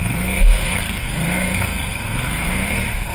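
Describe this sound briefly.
KTM 990 Adventure's V-twin engine running under way on dirt, quiet for most of the stretch.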